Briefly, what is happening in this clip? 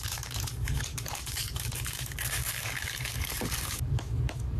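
Plastic wrap and sticker seal being peeled and torn off a plastic toy surprise ball: continuous crinkling and crackling, dotted with many sharp clicks, over a steady low rumble.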